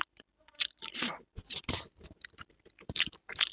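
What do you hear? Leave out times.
Close-miked chewing and lip smacking as rice is eaten by hand, with fingers scraping on a steel plate between mouthfuls.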